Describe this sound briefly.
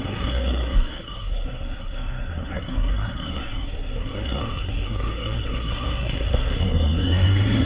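Dirt bike engine running.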